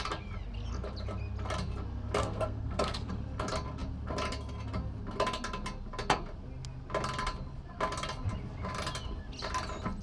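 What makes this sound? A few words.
ratchet spanner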